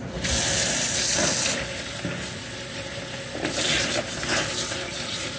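Kitchen tap turned on just under half a second in and running into the sink, its splash changing now and then as a piece is rinsed under the stream. A short knock right at the start.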